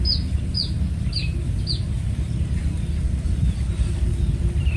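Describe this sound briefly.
A bird calling in the background.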